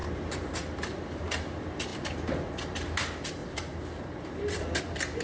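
A hand tool scraping at a patched plastic waste pipe joint, irregular scratchy strokes in quick clusters, over a steady low hum.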